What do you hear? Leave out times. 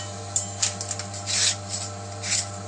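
Poppadoms frying in hot oil in an iron karahi.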